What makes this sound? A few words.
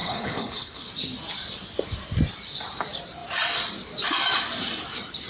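ambience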